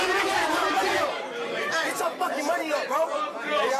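Crowd chatter: many voices talking and shouting over one another in a packed room, none standing out as clear words.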